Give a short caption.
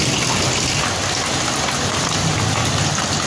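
Steady rain falling on a wet paved surface: an even hiss of drops.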